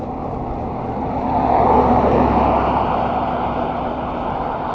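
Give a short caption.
Steady wind rush and bicycle tyre noise on asphalt while riding at speed.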